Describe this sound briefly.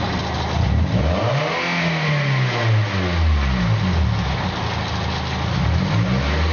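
Toyota Celica's four-cylinder engine revved up and down a few times.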